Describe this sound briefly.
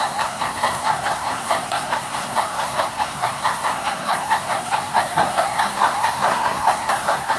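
HO scale model steam locomotive running with a train of ore cars.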